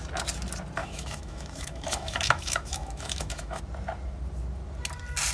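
Parchment paper rustling and crinkling as it is pressed by hand into small tart shells: a run of irregular soft crackles, with a louder rustle near the end.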